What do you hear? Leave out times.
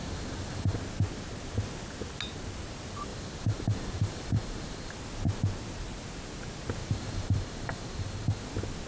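Fat bike on a snowy trail: faint, irregular low thumps and knocks as the bike jolts, over a low steady hiss.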